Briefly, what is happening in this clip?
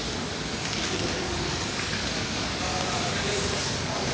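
Shop interior ambience.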